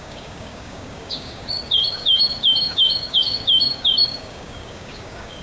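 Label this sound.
songbird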